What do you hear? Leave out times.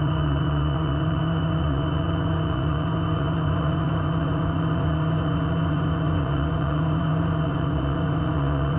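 Kawasaki Vulcan S's 649 cc parallel-twin engine running steadily at an even cruising speed, heard from on board the moving motorcycle.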